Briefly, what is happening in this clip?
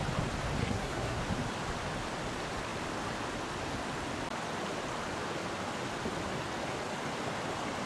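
Steady rush of a shallow, rocky creek flowing over stones.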